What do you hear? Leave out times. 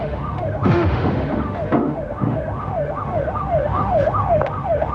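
Police siren in a fast yelp.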